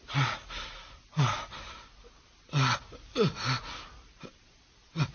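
A man's pained gasps and groans, about five short breaths sliding down in pitch, spaced with pauses between them.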